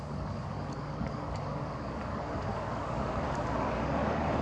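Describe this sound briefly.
Road traffic passing.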